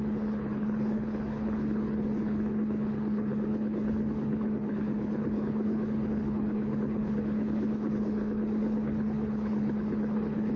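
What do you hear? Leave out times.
Cat D5K crawler dozer's diesel engine running steadily while the machine pushes dirt, a constant drone that holds one pitch throughout, heard close to the exhaust stack.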